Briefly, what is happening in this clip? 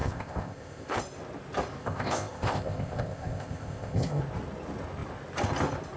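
Kobelco hydraulic excavator at work: its diesel engine runs steadily while the bucket scrapes and clanks against rock again and again.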